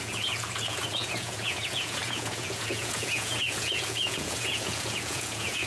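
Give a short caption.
Many ducklings peeping together: a continuous chorus of short, high peeps overlapping one another.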